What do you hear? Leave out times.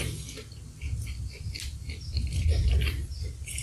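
Close-miked chewing of a mouthful of KFC fried chicken nugget, with irregular soft mouth sounds and small clicks.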